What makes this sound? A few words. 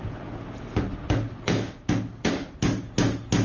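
adhesive tape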